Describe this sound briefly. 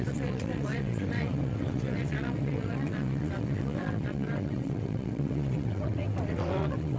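Turboprop airliner's propeller engines droning steadily in the cabin: a loud, even, deep hum with a strong low tone.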